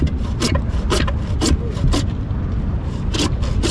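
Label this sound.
hand saw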